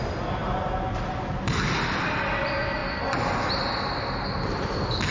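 A jai alai pelota striking the fronton walls and floor during a rally: three sharp cracks, each ringing on in the big echoing court.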